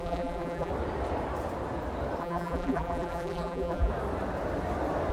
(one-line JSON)
{"title": "Alexa shopping mall, Grunerstraße, Berlin, Germany - Alexa shopping mall, one bong, security 'no photos'", "date": "2013-05-10 14:12:00", "latitude": "52.52", "longitude": "13.42", "altitude": "38", "timezone": "Europe/Berlin"}